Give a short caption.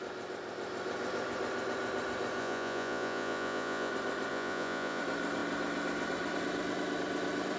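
Simulated diesel engine sound from the sound module of a 1/14-scale RC hydraulic dozer, running steadily through its speakers.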